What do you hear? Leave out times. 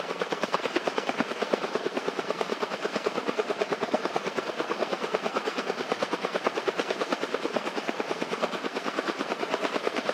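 Kaman K-MAX intermeshing-rotor helicopter running, its rotor blades giving a fast, even, steady beat of blade slap.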